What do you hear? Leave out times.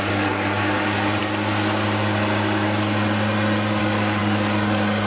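Gas-powered backpack leaf blower running steadily at full throttle: a constant engine drone under a loud rush of air.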